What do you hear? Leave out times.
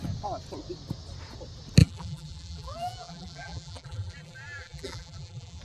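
Footballs kicked off tees.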